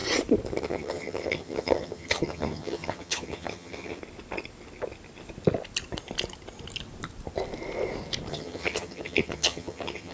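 Close-miked chewing and biting of a soup-dipped tomato sandwich: moist mouth sounds with soft crunches of toasted bread and scattered sharp wet clicks at an irregular pace.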